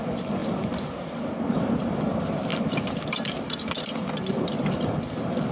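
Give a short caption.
Scattered clicks and rustles from balloons and their strings being handled, with faint voices in the background.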